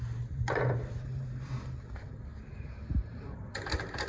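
A pair of scissors snipping thread once, a short sharp cut about two thirds of a second in, over a low steady hum; a small click follows near three seconds.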